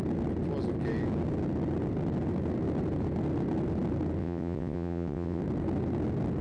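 Steady, loud cabin noise of a Boeing jet airliner in flight: the even, low rumble of the engines and of air rushing past the fuselage, heard from a window seat inside the cabin.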